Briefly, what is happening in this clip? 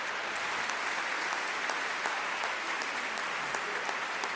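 Concert audience applauding.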